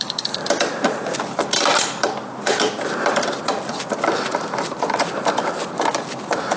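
Irregular small metallic clicks and scrapes from a flat-blade screwdriver tip nudging a large washer on a motorcycle tail-fender bracket, working it back to centre over its spacer. The clicks come loosest and loudest about two seconds in.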